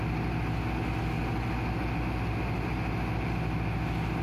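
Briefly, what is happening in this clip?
Engine of a sand-unloading dredger pump running steadily, an unchanging drone with a constant low hum.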